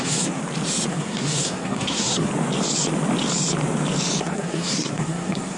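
Fly line being retrieved: soft, even hissing strokes, about one and a half a second, with a few faint clicks.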